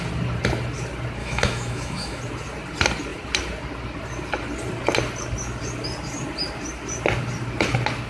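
Scattered sharp clicks and knocks against a plastic tub, about nine in all, as a horned frog struggles to swallow a live mouse, with faint short high squeaks from the mouse in the middle.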